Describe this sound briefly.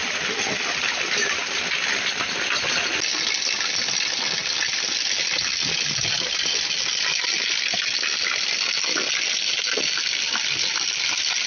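Heavy rain falling hard, with water gushing from a wall drainpipe onto a brick lane.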